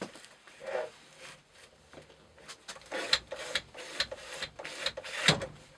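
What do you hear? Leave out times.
Spyderco Para Military 2 knife's Maxamet blade slicing through thick twisted rope in a weighted cutting rig.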